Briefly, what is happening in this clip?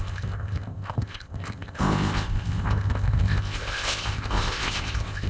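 Whitewater rapid rushing.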